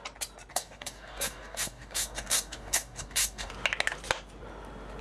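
Cooking oil spray spritzed in many short, irregular bursts over a sheet of plastic cling film, mixed with clicks and crinkles of the film being handled.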